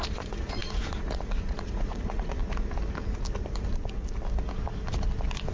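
Close-miked eating sounds of soft cream cake being chewed: a steady run of small, sharp, wet mouth clicks and smacks.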